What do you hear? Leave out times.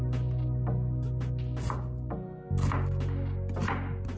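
Chef's knife chopping a red onion on a bamboo cutting board: uneven knocks of the blade through the onion onto the wood, about a dozen sharp loud ones among lighter cuts.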